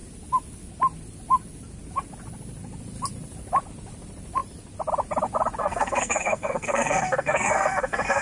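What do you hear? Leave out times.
White-breasted waterhens calling.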